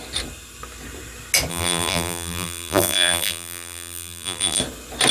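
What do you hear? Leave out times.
Clinks and knocks of steel workpieces and the lathe chuck being handled.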